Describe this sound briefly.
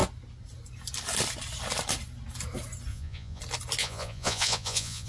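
Comic books being handled and shuffled: faint, irregular rustling and flapping of paper as issues are picked up and paged through, over a steady low hum.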